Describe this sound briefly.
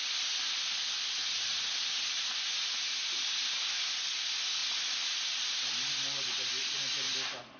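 Oxy-fuel cutting torch cutting steel.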